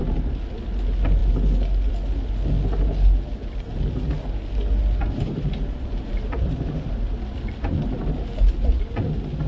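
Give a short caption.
Inside a car driving on a wet road: a steady low rumble of tyres and road noise, with rain on the windshield.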